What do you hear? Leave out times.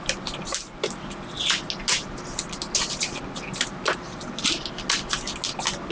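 Trading cards being handled, sorted and slid into clear plastic sleeves.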